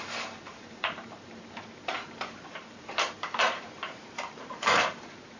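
Plastic phonograph-kit parts being handled and fitted together: scattered light clicks and knocks, with one louder knock about four and a half seconds in as the plastic base assembly is set down on the table.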